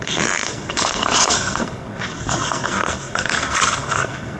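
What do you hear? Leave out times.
Pages of a picture book being turned and handled close to the microphone: a string of short papery rustles, scrapes and light clicks.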